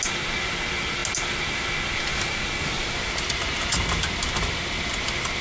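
Typing on a computer keyboard: two pairs of sharper clicks in the first second and a half, then a run of lighter keystrokes in the middle.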